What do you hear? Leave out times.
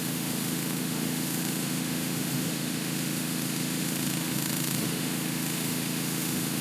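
Sewer jetter's engine running steadily, driving the high-pressure water jet that is clearing a clogged sewer line.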